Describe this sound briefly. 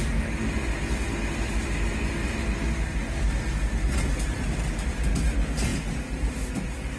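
Scania K230UB OmniLink bus heard from inside the cabin: its five-cylinder 9-litre diesel and ZF Ecomat automatic gearbox running under way, a deep rumble with pitched drivetrain whine that rises and falls through the gears.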